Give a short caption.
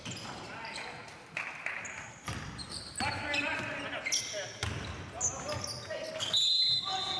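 Indoor basketball game in an echoing gym: the ball bouncing on the hardwood, shoe and body impacts, and players shouting.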